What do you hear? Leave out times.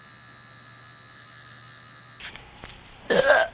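A steady electrical hum.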